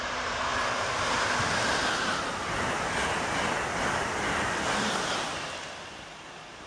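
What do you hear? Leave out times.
Amtrak Acela Express high-speed electric train passing at about 135 mph.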